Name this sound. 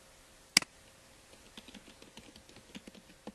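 keyboard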